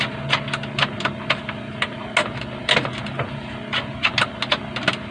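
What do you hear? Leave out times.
Irregular small clicks and taps of a hand handling the opened radio-cassette's chassis, wires and parts, over a faint steady hum.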